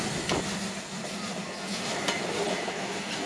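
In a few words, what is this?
steam train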